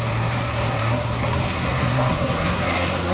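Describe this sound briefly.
JCB backhoe loader's diesel engine running steadily while it pushes soil with its front loader bucket. The engine note steps to a different pitch a few times.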